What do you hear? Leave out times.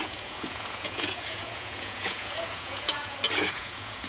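Star-shaped potato fries deep-frying in hot oil in a wok: a steady sizzling hiss.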